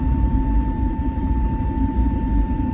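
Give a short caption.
Jet airliner's engines at climb power heard inside the passenger cabin just after take-off: a loud, steady rumble with a constant high whine.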